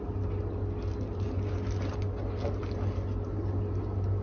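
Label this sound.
biting food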